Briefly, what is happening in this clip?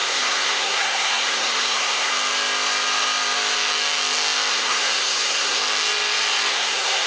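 Late-1970s Ford F-series pickup's engine at full throttle, pulling a weight-transfer sled in a truck pull. The revs climb sharply as the pull starts, hold steady.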